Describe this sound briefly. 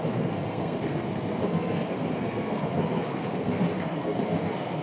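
PATCO Speedline train running at speed, a steady rumble and hiss of wheels on rail heard from inside the front car.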